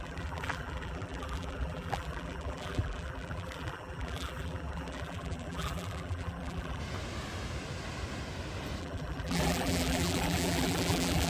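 Steady rushing of a waterfall, with a few faint knocks, one sharper about two and a half seconds in; near the end the rush turns abruptly louder and brighter as the falls are close by.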